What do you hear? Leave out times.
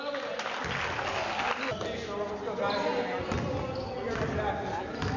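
Basketball game sounds in a gym: a ball bouncing on the hardwood floor with repeated knocks, under players' and spectators' voices and shouts.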